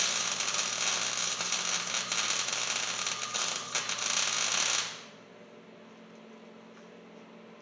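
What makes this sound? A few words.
welder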